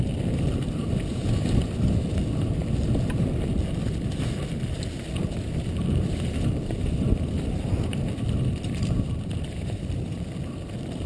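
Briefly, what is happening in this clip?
A mountain bike descending a forest trail, heard from a camera on the rider: a low rushing of wind on the microphone mixed with tyres rolling over gravel and dry leaves.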